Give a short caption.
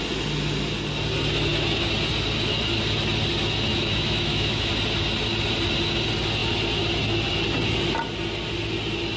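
Woodworking machinery running steadily, a hum with a steady high whine.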